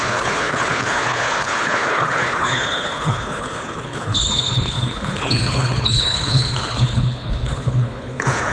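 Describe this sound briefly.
Table tennis rally on a wooden sports-hall floor: the celluloid ball clicking off bats and table.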